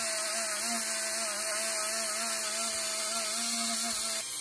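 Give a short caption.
Motor-driven bench wheel working a steel knife blade to clean its surface.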